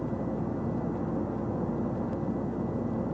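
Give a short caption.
Loud, steady rushing noise with a low hum.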